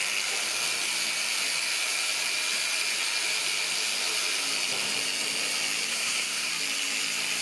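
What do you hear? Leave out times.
Cordless random-orbital machine with a foam-backed pad starting up and running steadily against a plastic headlight lens, a constant whirring hiss.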